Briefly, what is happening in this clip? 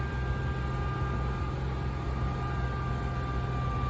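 Kubota L2501 tractor's three-cylinder D1703 diesel engine running steadily under heavy, sustained load as the tractor drives uphill, with a thin steady whine above the engine drone.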